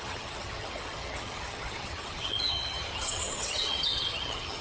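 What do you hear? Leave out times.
Small birds chirping in several short bouts over a steady background hiss.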